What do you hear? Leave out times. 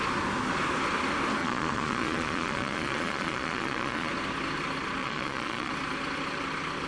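Engines of a Mercedes-Benz Sprinter emergency doctor's car and a fire department rescue truck idling steadily, swelling louder a few times.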